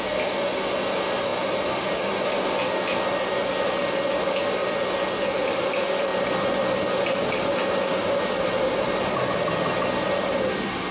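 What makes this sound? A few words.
blender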